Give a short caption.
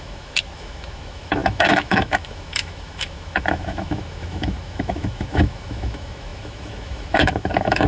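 Small clicks and rattles of a dash phone-mount arm being handled and fitted onto a ball mount.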